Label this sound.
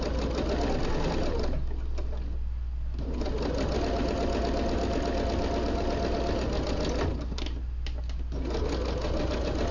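sewing machine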